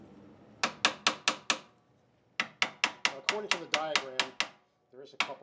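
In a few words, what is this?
hammer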